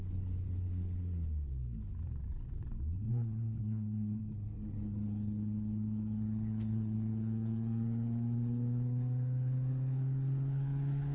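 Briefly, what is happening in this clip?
Honda Accord's H22A inline-four engine pulling hard.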